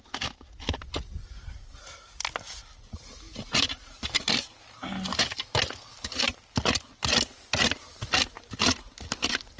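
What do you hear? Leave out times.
A short-handled metal shovel digging into stony soil in a narrow hole: a run of sharp scrapes and clinks as the blade strikes stones and scoops out earth, coming in two busy spells.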